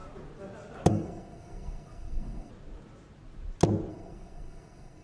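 Two steel-tip darts thudding into a Unicorn bristle dartboard, the first about a second in and the second nearly three seconds later, each a short sharp strike over a low hall murmur.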